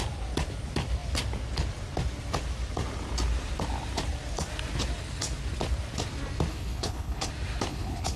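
Wooden pestle pounding into a small bowl, a steady rhythm of sharp knocks about two and a half strokes a second.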